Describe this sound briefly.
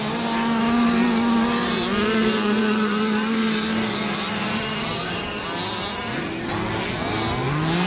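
Several large-scale (1/5) RC cars running around a dirt track, their small two-stroke petrol engines revving up and down, with several overlapping engine notes rising and falling in pitch.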